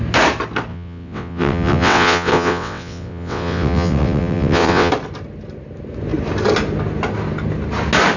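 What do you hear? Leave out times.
Keurig coffee maker being smashed with a sledgehammer: many hard blows at uneven intervals, with the plastic housing cracking and breaking apart.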